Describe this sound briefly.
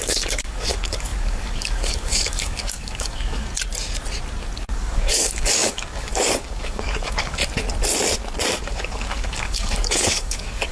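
Close-miked eating of thick noodles and tofu in spicy red sauce.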